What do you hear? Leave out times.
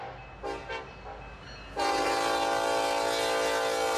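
A diesel locomotive's air horn sounding a chord in blasts.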